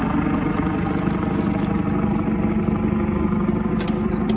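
Steady motor hum, holding several even pitches without rising or falling, with a few faint clicks about four seconds in.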